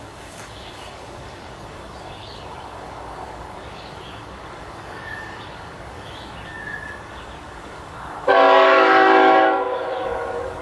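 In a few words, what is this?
train horn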